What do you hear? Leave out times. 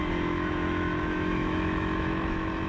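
Honda dirt bike engine idling steadily at an even, unchanging pitch.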